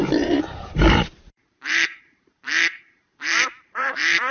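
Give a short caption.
A run of different animal calls spliced one after another.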